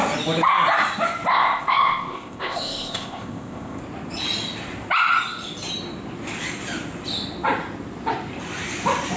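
Small dog barking repeatedly in short, high barks: a quick run of barks at first, then scattered barks about halfway through and again near the end.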